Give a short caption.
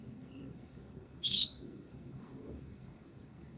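A bird chirping.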